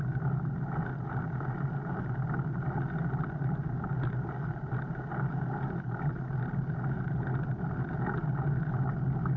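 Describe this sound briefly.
Steady rolling and rushing noise of a fat bike being ridden, with a constant low hum and no let-up.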